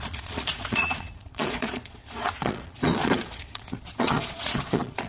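Irregular clinks and clicks of new brake pads and their metal pins and clips being handled on a metal workbench, with plastic packaging rustling.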